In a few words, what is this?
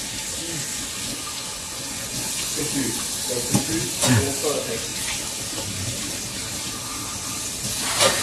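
water tap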